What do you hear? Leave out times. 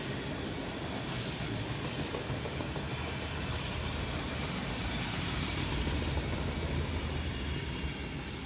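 Loaded autorack freight cars rolling past close by: steel wheels rumbling and clattering over the rail joints, with faint high wheel squeal.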